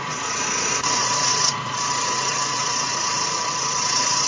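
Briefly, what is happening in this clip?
Wood lathe spinning a laminated wood blank while a turning tool cuts it, a hissing, scraping cut of shavings peeling off with a steady whine from the running lathe.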